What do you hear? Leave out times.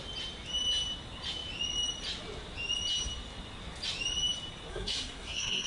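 Cockatoos and parrots calling.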